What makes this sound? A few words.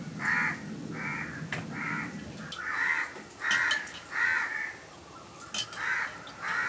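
crow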